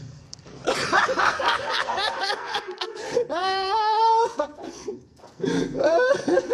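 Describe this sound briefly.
Men laughing hard in several bouts, with short quieter breaks between them.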